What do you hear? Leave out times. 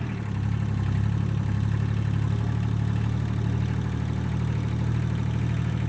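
Compact farm tractor's diesel engine running steadily at low throttle while it drives with a loaded front bucket, heard close up from the seat.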